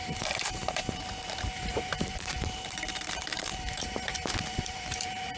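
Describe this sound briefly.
Sped-up workbench sounds from reassembling a stereo receiver.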